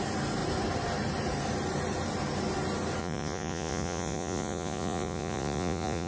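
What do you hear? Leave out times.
Steton CL 1000 wide belt sander running, its 11 kW motor and sanding belt giving a steady mechanical drone with a hum of several steady tones.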